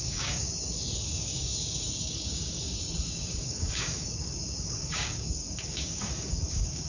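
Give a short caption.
Scattered light clicks and knocks, about half a dozen, over a steady high-pitched hiss and a low background rumble.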